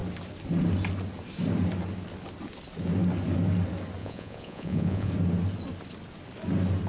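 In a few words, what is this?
drum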